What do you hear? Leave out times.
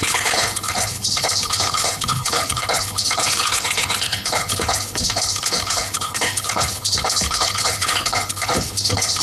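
Rane One DJ controller being played by hand: rapid plastic clicks and taps from fingers on its performance pads, buttons and platter, over a steady low hum.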